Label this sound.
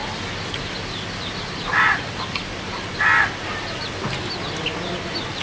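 chicken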